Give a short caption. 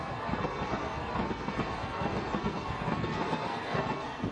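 Indian Railways diesel locomotive hauling a passenger train, its engine growing steadily louder as it approaches.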